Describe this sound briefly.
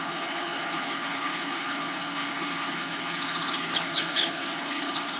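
Steady background hum with a few fixed tones, stepping up or down in level several times.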